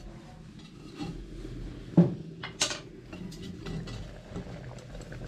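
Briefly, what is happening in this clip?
A knife scraping and tapping around the rim of a sealed clay cooking pot.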